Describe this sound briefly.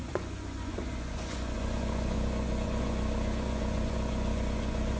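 Suzuki Baleno's 1.6-litre G16B four-cylinder petrol engine idling steadily, heard at the exhaust tailpipes.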